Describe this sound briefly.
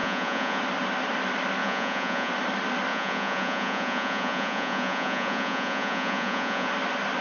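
Steady background hum and hiss with a few faint constant tones, unchanging throughout; no other sound stands out.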